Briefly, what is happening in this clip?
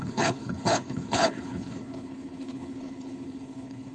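Epson L6270 ink-tank inkjet all-in-one printer making a photocopy.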